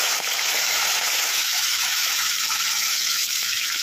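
Sardines sizzling and crackling as they are dropped into hot coconut oil in a clay pot: the sizzle of wet, freshly marinated fish hitting the oil, loud and steady.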